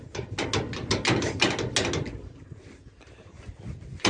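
Sliding steel bolt latch on a barred metal enclosure gate rattling and clanking as it is worked by hand. There is a quick run of knocks over the first two seconds and a loud clank near the end.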